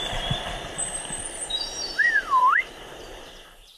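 Open-field ambience: a steady low rush of wind on the microphone with faint high bird chirps. About two seconds in, a bird gives one clear whistled call that dips and rises again in pitch, the loudest sound. The sound fades out near the end.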